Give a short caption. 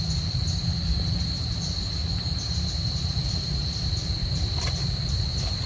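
Steady high-pitched insect drone, with a faster pulsing chirr above it, over a constant low rumble.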